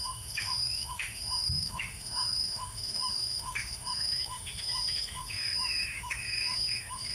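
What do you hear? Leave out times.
Outdoor insect chorus.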